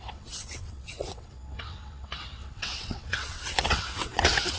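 Young macaque biting into and chewing a mango, short wet crunching bites. Near the end it gets louder and denser as the monkey scrambles off and rustles through leaves.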